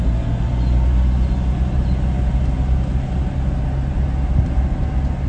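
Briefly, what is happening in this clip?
A car driving: steady engine and road rumble.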